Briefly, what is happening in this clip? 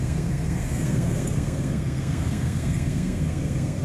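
Wind buffeting the microphone: a steady, uneven low rumble.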